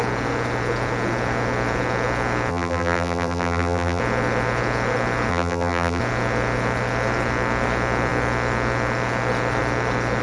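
Steady electrical mains hum, with a constant hiss of noise underneath. It holds at one level with no breaks or changes.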